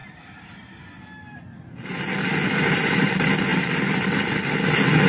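A key clicks on the deck of a Technics SA-K6 stereo cassette receiver. About one and a half seconds in, a loud steady hiss of static starts from the receiver's left channel in tape mode with no cassette playing. It is the distorted output of a faulty oscillator coil whose built-in capacitor is leaky and nearly shorted.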